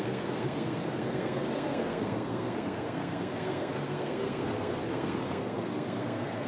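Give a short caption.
Street stock race cars' engines running on a dirt oval: a steady, loud drone of several cars together, their engine notes wavering as they circle.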